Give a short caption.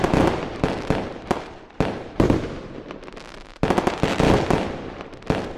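Fireworks.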